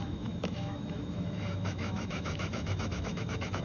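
Fingernail scratching the scratch-off coating of a security-code label on a cardboard box, to reveal the code. Faint rubbing that turns, about two seconds in, into fast, even strokes at about eight a second.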